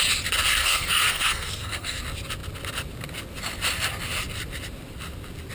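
Scraping and rustling right on an action camera's housing as it is handled and repositioned, loudest in a scratchy burst about half a second in, then smaller rubbing sounds.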